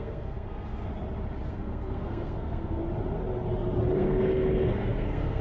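Diesel engine of an International semi-tractor running at low speed while the truck maneuvers in a yard, heard inside the cab; it grows a little louder about three and a half seconds in.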